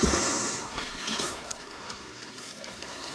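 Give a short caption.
Packaging being handled as a box is unpacked.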